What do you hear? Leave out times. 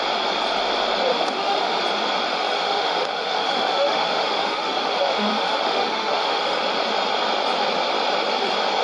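Sony ICF-2001D shortwave receiver tuned to 11530 kHz AM, giving a steady hiss of static and noise, with any signal weak under it.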